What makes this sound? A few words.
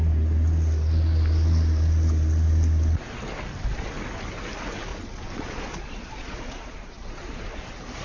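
wind and water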